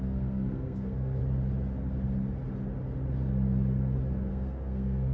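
A steady low humming drone of a few held tones that slowly swells and fades.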